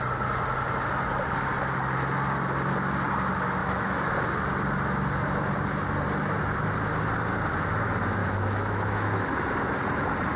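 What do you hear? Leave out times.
Land Rover Discovery engine running steadily as it drives through a shallow rocky river, over the constant rush of flowing water.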